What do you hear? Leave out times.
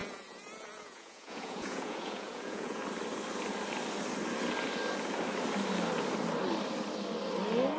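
Small two-stroke gas string trimmer (25 cc) running.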